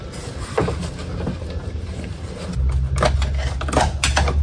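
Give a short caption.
A screwdriver clicking and scraping on the clamp of a coolant hose as the hose is worked off a BMW N55 engine's oil filter housing, with some coolant dripping out.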